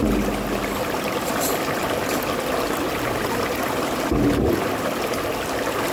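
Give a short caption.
Stream running over rocks with a steady rushing hiss. A large frame drum is struck by hand a few times, each stroke ringing in low tones.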